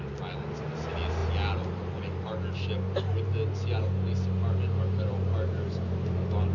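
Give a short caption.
A motor vehicle engine running with a low, steady hum that swells over a man's speech, growing louder and shifting in pitch a couple of times.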